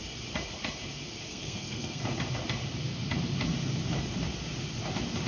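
Nishitetsu 8000 series electric train pulling into the station: a rumble that grows louder as it nears, with scattered wheel clicks over the rail joints and a steady hiss.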